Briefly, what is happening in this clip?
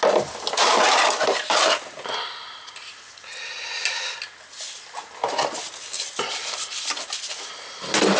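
Metal parts of a Beckett oil burner's nozzle line and electrode assembly scraping, rubbing and clattering in a metal pan as they are cleaned.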